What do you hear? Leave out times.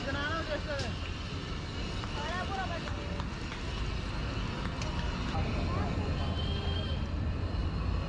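Busy street ambience: a steady low rumble of passing traffic with voices of people nearby.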